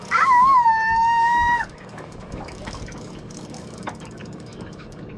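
Spinning fishing reel being wound in, with light clicking, while a fish is played on the line. Near the start, a high held cry, wavering and then steady, lasts about a second and a half and is the loudest sound.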